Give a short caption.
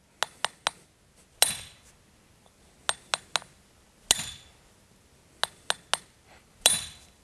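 Hand hammer striking a splitting chisel held on a stone paving cube.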